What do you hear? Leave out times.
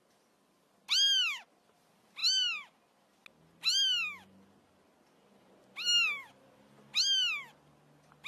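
A kitten mewing over and over, calling for its mother.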